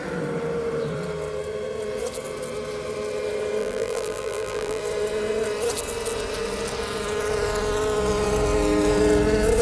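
Bee buzzing, a steady unbroken drone. A low rumble comes in and grows near the end.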